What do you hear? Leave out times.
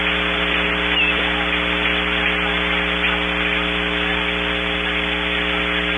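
Steady electrical mains hum with faint hiss on a nest camera's audio feed.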